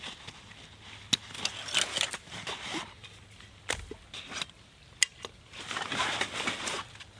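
Gear being unpacked from a canvas backpack: rustling of the pack's fabric and straps, sharp clicks of its buckles, and a dull knock about three and a half seconds in as a hatchet is set down on the log.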